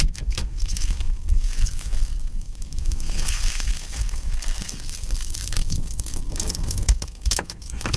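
Boat-deck handling noise: knocks and clatter of gear and a landing net against the hull, with water splashing and trickling and wind rumbling on the microphone.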